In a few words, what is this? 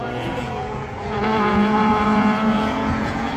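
race car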